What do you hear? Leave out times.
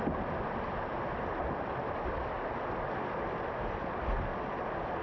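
Shallow river rapids rushing over a rocky bed and around a canoe hull and wading legs: a steady, loud rush of water with a deep rumble underneath, and a few light knocks.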